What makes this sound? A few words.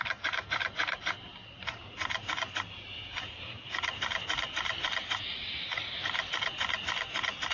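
camera shutter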